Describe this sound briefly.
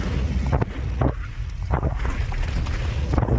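Wind buffeting the action camera's microphone as a YT Capra mountain bike rolls fast down a gravel trail, tyres running on loose gravel.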